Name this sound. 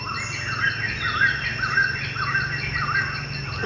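birds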